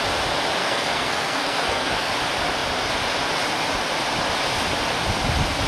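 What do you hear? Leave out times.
Tidal bore of the Sélune River advancing over the sand flats: a steady noise of turbulent breaking water and air bubbles trapped in the bore front, growing gradually louder as the bore approaches. Wind buffets the microphone.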